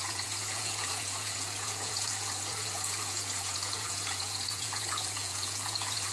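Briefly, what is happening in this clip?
Aquarium water running and bubbling: a steady splashing trickle with small crackles, over a steady low hum.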